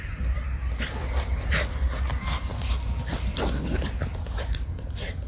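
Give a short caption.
Small dog giving short whines while moving about in grass, with scattered rustles and clicks.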